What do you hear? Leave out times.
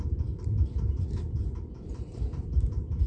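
Plastic-sleeved nail sticker sheets being handled and shuffled: soft rustling and crinkling with scattered small clicks, over a low rumble.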